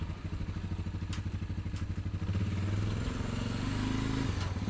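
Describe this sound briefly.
Honda Big Red 300 quad's freshly rebuilt single-cylinder four-stroke engine pulling away and driving off, fading as it goes.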